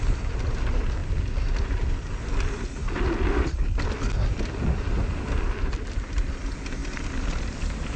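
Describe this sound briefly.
Wind rumbling over a GoPro microphone as a mountain bike rolls downhill on a dirt trail, with tyre noise and a few sharper knocks from the bike over bumps.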